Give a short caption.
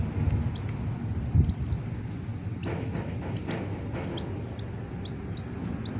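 Several young chicks peeping, short high cheeps in irregular runs throughout, over a low steady hum.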